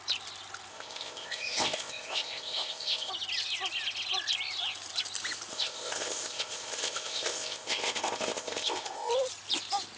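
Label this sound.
pheasant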